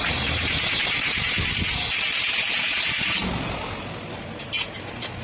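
Loud steady hiss over a low rumble that cuts off about three seconds in, followed by a few sharp clicks near the end.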